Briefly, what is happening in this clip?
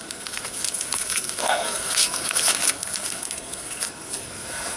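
Foil wrappers being crumpled and torn by hand, giving irregular crinkles and crackles.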